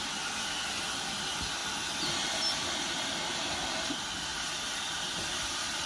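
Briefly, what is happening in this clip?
Great Western tank steam locomotive standing at the platform, hissing steadily as it lets off steam.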